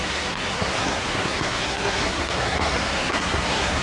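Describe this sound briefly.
Steady hiss with scattered clicks and pops from a worn 1930s optical film soundtrack.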